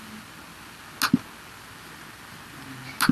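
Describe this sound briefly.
Computer mouse clicking.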